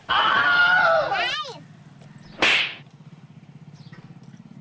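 A young child's high-pitched wordless squeal, sliding down in pitch at its end, followed about a second later by one short, sharp hiss. A faint low hum runs underneath.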